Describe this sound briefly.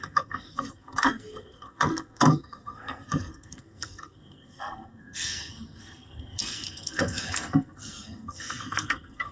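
Irregular clicks, taps and scrapes of a screwdriver and wiring being worked at the terminals inside a metal control panel, with a few brief rustles.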